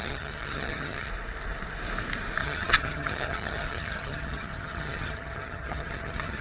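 Skis sliding and carving over packed snow, a steady hiss, with a low wind rumble on the microphone. One sharp click comes about three seconds in.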